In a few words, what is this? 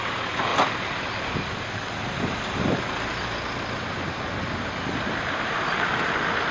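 traffic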